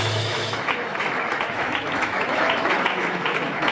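The band's last note and a cymbal wash ring out and die in the first second, then dancers applaud with many hands clapping.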